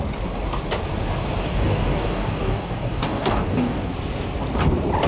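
Car driving slowly off a small car ferry: a low engine rumble with a few sharp clanks, more of them near the end as the tyres reach the steel-grid landing ramp.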